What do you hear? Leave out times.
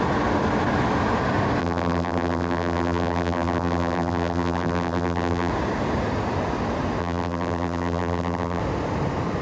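ZCC1100H hydraulic crawler crane's diesel engine idling, a steady running noise with a faint hum.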